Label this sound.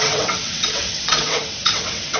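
stir-frying food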